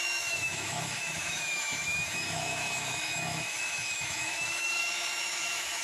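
Electric hand mixer running steadily with a motor whine, its beaters churning a thick cream cheese and marshmallow fluff filling in a bowl. Just before the end the whine falls away quickly as the motor is switched off and spins down.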